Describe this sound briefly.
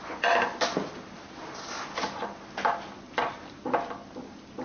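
Serving ladle clinking and scraping against a crockpot's stoneware insert and a plate as food is dished out: irregular knocks.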